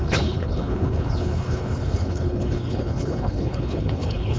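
Domestic cat eating chunks of wet food from a plastic tray, with faint chewing clicks scattered through.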